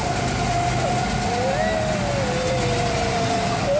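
Small gasoline go-kart engines running as karts circle the track: a steady drone with a held engine note, and a second engine note that rises and then falls about halfway through as a kart goes by.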